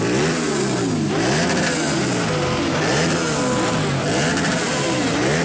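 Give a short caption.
Many motorcycle engines running together and being revved again and again, their pitches rising and falling over one another.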